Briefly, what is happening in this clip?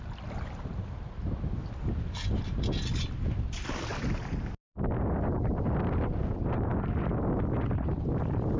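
Wind rumbling on the microphone, with water splashing and sloshing in bursts as a perforated stainless steel sand scoop is shaken in shallow sea water to sift sand.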